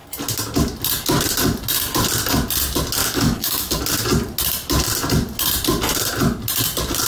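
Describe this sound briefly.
Manual chain hoist being hauled to lift an engine: the chain rattles and clicks rapidly through the hoist in several stretches, with short breaks between them.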